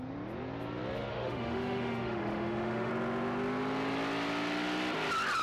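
A car engine revs up sharply, drops back, then holds at high revs and slowly climbs. Just over four and a half seconds in, tires screech loudly with a wavering pitch.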